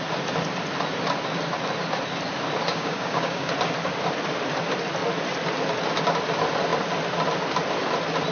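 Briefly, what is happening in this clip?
Steady rain falling, heard from an open window, with many individual drops ticking on nearby surfaces over an even hiss and a faint low steady hum beneath.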